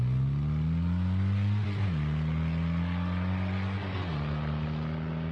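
Car engine accelerating through the gears: the revs climb, then drop sharply at two upshifts, about two seconds in and again just after four seconds, before running on steadily.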